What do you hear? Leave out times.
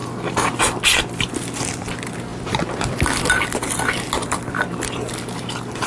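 Crunching and chewing of raw soy-marinated blue crab (ganjang-gejang) as the shells and legs are bitten and cracked. The cracks come irregularly.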